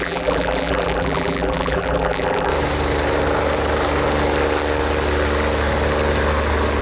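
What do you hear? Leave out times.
Kawasaki BK117C-2 helicopter hovering low with its twin turboshaft engines running, a steady rotor sound with a constant high turbine whine.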